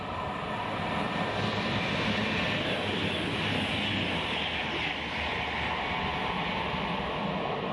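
Voyager diesel-electric multiple unit passing close at speed: its underfloor diesel engines and wheels on the rails, building over the first couple of seconds and fading away after about eight seconds.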